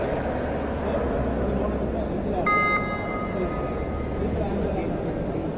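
Spectator chatter and voices throughout, with one short, sharp referee's whistle blast about halfway through.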